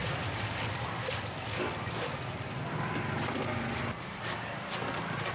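Gloved hand tossing shredded rice-paper salad in a stainless steel bowl, with a few light clicks and rustles over a steady low background hum.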